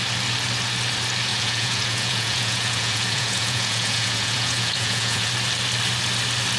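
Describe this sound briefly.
Shrimp sizzling in sauce in a nonstick frying pan on an electric stove: a steady frying hiss.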